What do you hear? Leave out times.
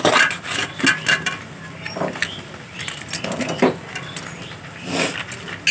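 Kitchen knife clinking and scraping against a steel plate while the seed cores are cut out of green bell peppers. Scattered single clinks.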